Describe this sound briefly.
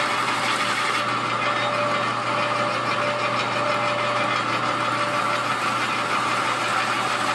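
Bench Pro 4x32 belt sander running steadily while a steel blade blank cut from a reciprocating saw blade is ground against its belt.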